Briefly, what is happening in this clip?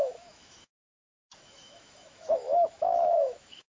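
Spotted dove cooing.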